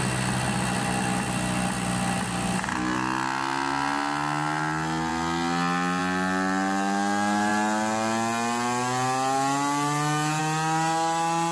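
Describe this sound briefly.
Two-stroke engine fitted with a 40 mm Smart Carb, running on a test stand.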